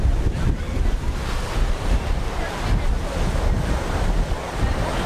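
Wind buffeting the microphone in a heavy, uneven rumble over the steady wash of Gulf of Mexico surf.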